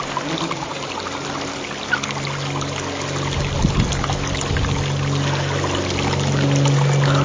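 Small mountain brook trickling and splashing over rocks, faint, and growing a little louder toward the end.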